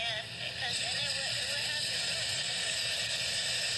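Steady rushing noise of wind and surf on a phone's microphone at the beach, with a faint voice in the first second or so.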